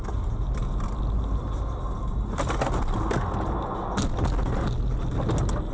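Car ploughing through deep roadside snow: a loud heavy rumble with dense crunching and cracking as snow and ice hit the car's body, easing off near the end.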